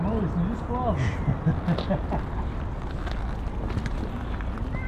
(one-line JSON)
{"title": "Maribor, Piramida - bell", "date": "2012-05-27 12:25:00", "description": "at Piramida, the little chapel on top of the hill, people frequently ring the bell when they arrive.", "latitude": "46.57", "longitude": "15.65", "altitude": "373", "timezone": "Europe/Ljubljana"}